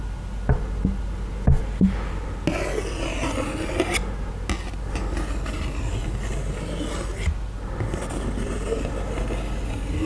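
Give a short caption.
A small paper picture card handled close to the microphone.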